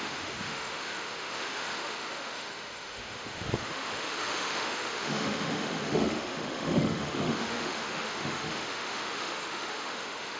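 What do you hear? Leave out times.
Thunderstorm.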